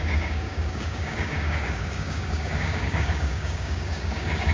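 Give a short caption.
Manifest freight train rolling past with a steady low rumble.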